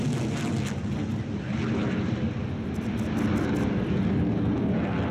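Jet engine noise from J-10 fighters flying a formation display: a steady low rushing sound that grows a little louder in the second half.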